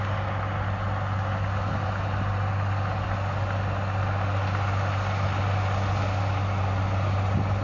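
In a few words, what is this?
bulldozer engine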